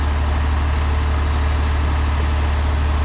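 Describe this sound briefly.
Heavy vehicle engine idling steadily, a continuous low drone.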